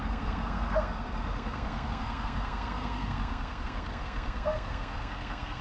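Ford Super Duty dually pickup's engine running at idle, a steady low rumble.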